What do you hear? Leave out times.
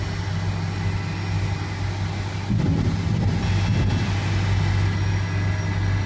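Steady low machine hum of workshop equipment.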